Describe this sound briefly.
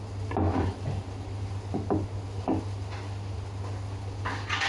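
A wooden bowl knocking on a table a few times.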